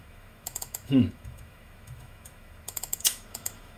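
Computer keyboard keys being tapped: a few clicks a little under a second in, then a quick run of keystrokes about three seconds in.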